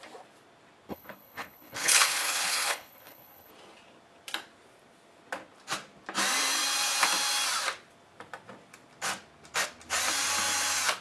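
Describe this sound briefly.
Cordless electric screwdriver backing screws out of a laptop's plastic bottom case.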